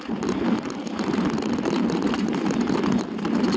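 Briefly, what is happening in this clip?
Mountain bike riding fast down a rough dirt singletrack, heard from a handlebar-mounted camera: a steady rumble of tyres and wind, with constant rattles and knocks as the bike jolts over the ground.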